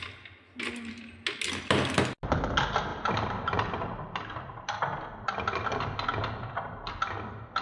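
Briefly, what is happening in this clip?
Wooden track pieces and marbles being handled.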